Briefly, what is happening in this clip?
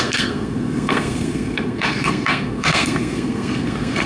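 Irregular clicks and light clinks of hand tools and plastic parts during the teardown of a Stihl MS462 chainsaw: a long screwdriver working the housing screws and the plastic shroud and parts being handled.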